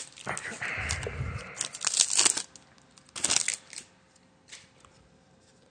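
Foil wrapper of a baseball trading-card pack crinkling and tearing as the pack is opened, with another sharp rustle of wrapper and cards about three and a half seconds in. After that it is nearly quiet, with one faint tick of cards.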